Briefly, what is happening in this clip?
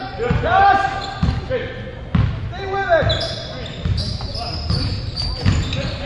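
Basketball being dribbled on a hardwood gym floor, repeated bounces amid players', coaches' and spectators' voices, echoing in a large gymnasium.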